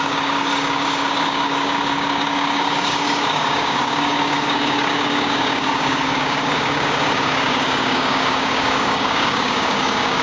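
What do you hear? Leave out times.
Fire engine's diesel engine running with a steady drone, growing gradually louder as the engine pulls forward and rolls past.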